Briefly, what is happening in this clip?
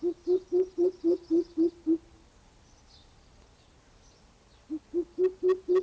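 Greater coucal giving its deep hooting call.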